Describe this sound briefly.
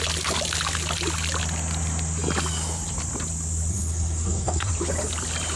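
Aluminum duck-foot push pole being planted and pulled through duckweed-covered water: scattered small splashes, drips and light knocks over a steady faint hum.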